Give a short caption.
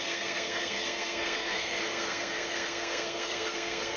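Electric hand mixer: a few handling clicks first.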